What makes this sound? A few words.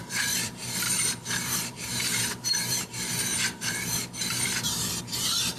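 whetstone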